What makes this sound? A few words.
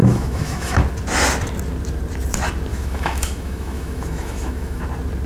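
masking tape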